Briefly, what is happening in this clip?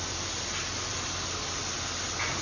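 Five-axis CNC profile machining center running while machining aluminium profiles: a steady hiss over a low hum.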